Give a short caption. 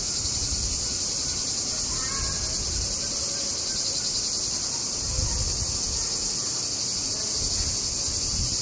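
Chorus of cicadas buzzing, a steady high drone that never lets up.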